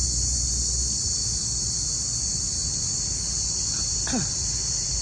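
Steady, unbroken high-pitched insect chorus, with a low rumble underneath. About four seconds in, one short sound slides sharply downward in pitch.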